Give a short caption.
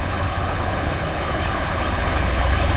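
Heavy diesel engines running steadily: a dump truck idling while it tips its bed of gravel, with a crawler bulldozer working in the background.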